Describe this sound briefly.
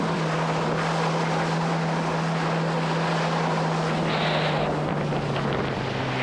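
Kawasaki SX-R 1500 stand-up jet ski under way, its four-cylinder engine running with a steady drone over the rush of water and wind.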